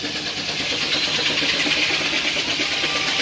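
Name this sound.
sawmill saw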